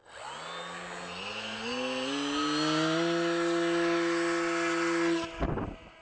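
Electric motor and propeller of a Mini Talon RC plane spinning up with a rising whine, then holding a steady high-throttle whine for launch. About five seconds in it cuts off sharply with a brief rush of air, then carries on faint and distant as the plane flies away.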